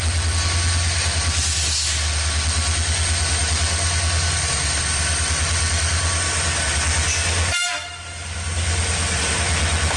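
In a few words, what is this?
diesel locomotive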